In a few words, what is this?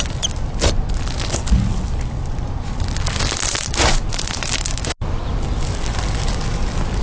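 slime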